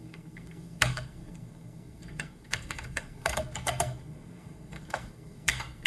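Typing on a computer keyboard: scattered keystrokes, single and in short runs, with pauses between.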